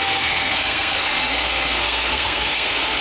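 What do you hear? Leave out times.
Homemade band sawmill running steadily: a continuous mechanical hum with a few steady whining tones from the motor and blade.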